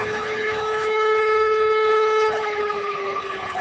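Civil defence siren sounding one long, steady wail for the 17:00 Warsaw Uprising remembrance (Godzina W). Its pitch begins to sink slowly in the last second or so.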